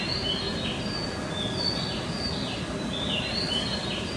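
Recorded birdsong chimes from a station platform's audio guidance, short high chirps and whistles in a pattern that repeats identically about every three seconds, over a steady low rumble.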